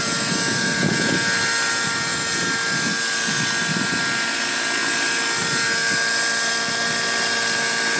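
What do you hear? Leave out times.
Thunder Tiger Raptor 90 nitro radio-controlled helicopter in flight.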